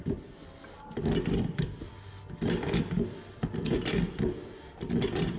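Hammer blows on a threaded metal pipe fitting and valve, struck to break the fitting loose. The knocks come in about four clusters, roughly one every second or so.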